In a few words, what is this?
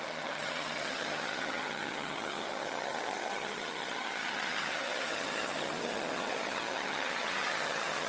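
train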